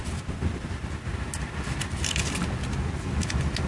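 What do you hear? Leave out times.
Hands handling a self-adhesive foam draft-excluder strip.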